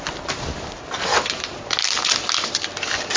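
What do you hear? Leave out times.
Several cats eating wet food side by side: an irregular run of wet clicks, smacks and crackles from chewing and licking.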